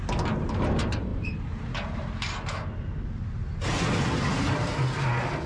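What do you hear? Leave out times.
Metal latch and rear doors of a dump truck's bed clicking and clanking as they are unlatched and swung open.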